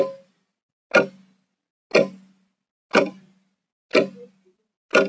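Wall clock ticking: one tick each second, six in all, with silence between the ticks.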